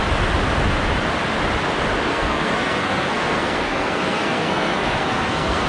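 Steady rush of a snowmelt-swollen mountain creek, with an uneven low rumble underneath.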